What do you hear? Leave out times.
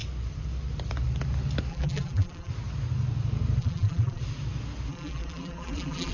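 Road traffic on a wet city street.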